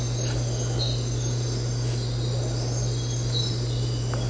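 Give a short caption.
Rainforest morning ambience.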